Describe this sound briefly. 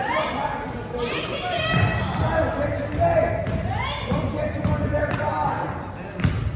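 A basketball bouncing on a hardwood gym floor during play, amid players' and spectators' voices calling out across a large gym.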